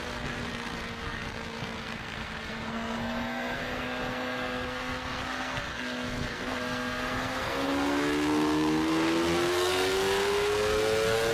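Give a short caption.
Motorcycle engine heard from an onboard camera at speed on a race track, its pitch climbing with the throttle and dropping sharply at gear changes and under braking, over a steady rush of wind and road noise.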